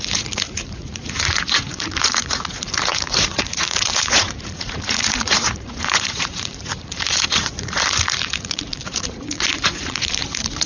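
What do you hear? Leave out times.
Slime packed with clear beads being squeezed and kneaded by fingers, giving irregular waves of crackling and popping.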